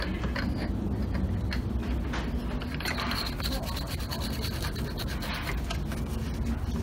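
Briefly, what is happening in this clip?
Metal oil catch can cup being screwed back onto its head by hand: faint scratchy rubbing of the threads with a few small clicks, over a steady low hum.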